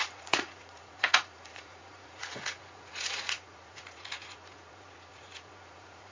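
A plastic snack tub being handled and opened: a string of sharp clicks and knocks from the container, with the hard wasabi rice crackers rattling briefly inside it.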